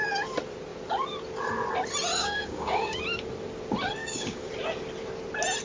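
Young kittens, about two and a half weeks old, mewing again and again in short, high, rising cries, about two a second and sometimes overlapping. A steady low hum runs underneath.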